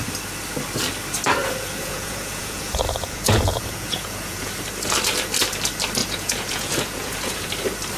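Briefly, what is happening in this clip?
Pots simmering on lit gas burners.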